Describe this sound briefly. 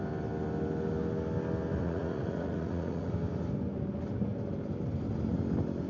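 Kawasaki Ninja 150 RR two-stroke single-cylinder engine running at road speed, its pitch climbing and dropping again and again as the rider opens the throttle and shifts gears, over a steady rush of wind and road noise.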